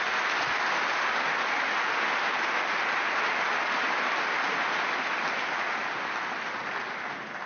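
Audience applauding at the close of a speech. The clapping swells within about a second, then slowly dies away toward the end.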